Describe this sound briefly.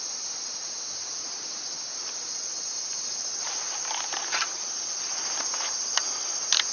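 Steady high-pitched chorus of insects droning without a break.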